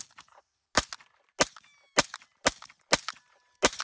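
Walther PPX semi-automatic pistol fired seven times in quick succession, about one shot every half to three-quarters of a second, each shot followed by a short echo.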